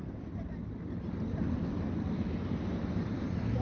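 City traffic noise: a steady low rumble of passing road vehicles with a low hum, slowly growing a little louder.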